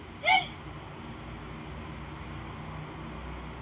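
A cat gives one short meow about half a second in, rising then falling in pitch.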